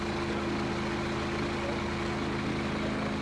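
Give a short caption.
Engine running steadily at an even speed, a constant hum with no change in pitch.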